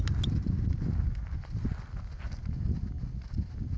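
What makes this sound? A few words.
horse hooves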